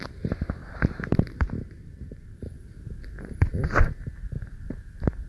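Irregular soft thumps and clicks of fingers tapping and handling a phone, picked up by the phone's own microphone. There are clusters about one and a half seconds in and about four seconds in, over a faint steady hum.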